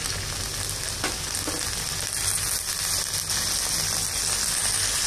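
Small onions (shallots) sizzling steadily as they fry in hot oil in a kadai over medium heat, with one light tap about a second in.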